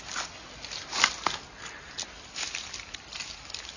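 Soft rustling with scattered light crackles, loudest a little over a second in, as a freshly uprooted calaguala fern with its soil-covered rhizome and roots is handled among dry fallen leaves.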